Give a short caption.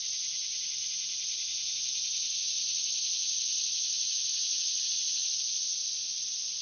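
A loud, steady, high-pitched chorus of insects in summer woodland, swelling and fading slowly.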